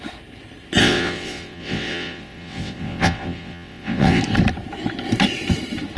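Handling noise of small plastic model railway track pieces being moved and fitted together on a board: a brushing scrape about a second in, a sharp click near the middle, then more rustling and light clicks near the end.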